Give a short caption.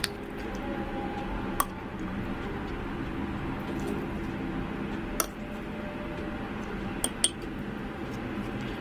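Metal spoon clinking against a glass jar as sliced cucumber, tomato and onion are spooned in: about a dozen sharp, separate clinks at uneven intervals, over a low steady background noise.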